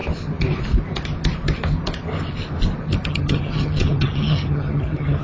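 Irregular light clicks and taps of a stylus on a pen tablet as annotations are written, several a second, over a steady low electrical hum.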